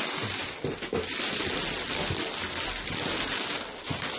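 Plastic parcel wrapping and packing tape being torn open and crinkled by hand, a continuous rustling with short ripping crackles.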